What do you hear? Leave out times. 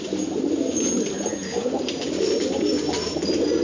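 A flock of domestic pigeons cooing continuously, many calls overlapping. A few sharp clicks cut in.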